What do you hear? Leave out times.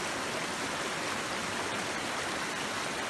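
Muddy floodwater rushing over rocks and gravel in a shallow riverbed: the Gamka River, normally dry, running after rain.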